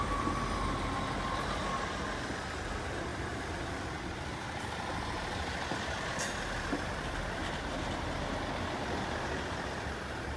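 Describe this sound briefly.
A South Western Railway diesel multiple unit running past and away.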